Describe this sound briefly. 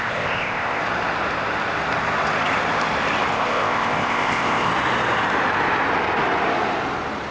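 Road traffic.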